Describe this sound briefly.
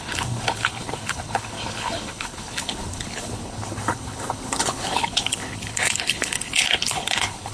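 A pit bull–German Shepherd mix dog chewing and crunching raw meat and chicken feet.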